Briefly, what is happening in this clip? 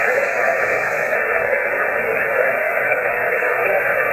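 Steady static hiss from an mcHF-style HF SDR transceiver's speaker, receiving the 20-metre band in upper sideband through a 2.5 kHz filter while it is tuned up the band, with no clear station coming through. The empty band noise goes with what the operator calls horrible band conditions.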